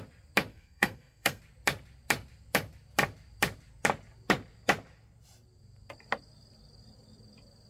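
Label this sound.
chopping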